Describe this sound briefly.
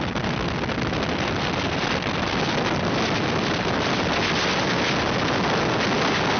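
A car driving at freeway speed, heard as a loud, steady rush of wind on the microphone mixed with road noise.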